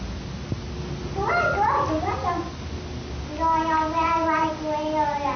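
A young child's voice: a short squealing vocal burst about a second in, then a long held 'aaah' lasting about two seconds that falls in pitch at the end. A single faint click comes shortly before the first burst.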